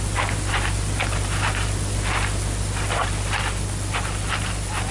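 Footsteps on leaf litter, about two steps a second, over a steady low hum.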